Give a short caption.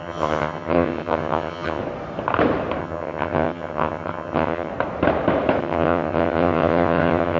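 Aerial fireworks display.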